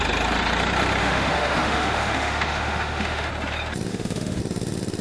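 Farmtrac 60 tractor's diesel engine running steadily as it pulls a disc harrow. About four seconds in it cuts to a small petrol-engine water pump running, its outlet gushing water.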